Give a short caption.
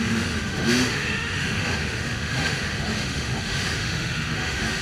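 A mass of motorcycle engines running together at low speed, with individual bikes blipping their throttles so engine notes rise and fall here and there over a steady drone.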